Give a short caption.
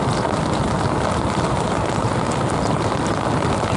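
Rain falling on river water.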